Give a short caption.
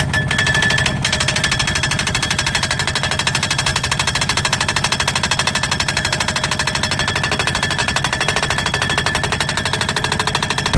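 Homemade hydraulic pile hammer rapidly pounding a steel fence post into the ground, with the D15 single-cylinder diesel engine that drives its hydraulics running underneath.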